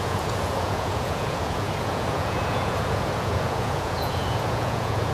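Steady outdoor ambience, an even hiss with a low hum under it, with a few faint short bird chirps now and then.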